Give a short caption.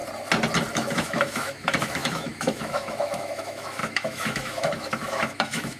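Wooden spoon stirring and scraping a butter-and-flour roux in a metal saucepan, with irregular scrapes and knocks against the pan's sides and bottom as the roux is cooked.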